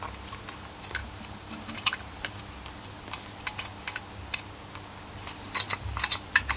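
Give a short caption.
Many small scattered clicks and light metal scraping from hand-held engine parts: the Stihl FS51's piston, its rings compressed, being worked into the cylinder.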